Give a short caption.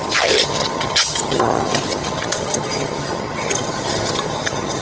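FrogTape painter's tape being peeled off the roll in short strips to line a stainless steel tumbler's rim.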